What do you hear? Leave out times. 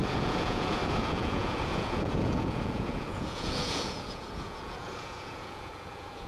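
Motorcycle being ridden on a highway: engine running under wind rushing over the microphone.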